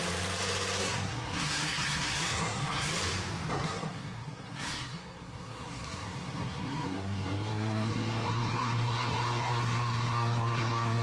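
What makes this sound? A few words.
tractor engine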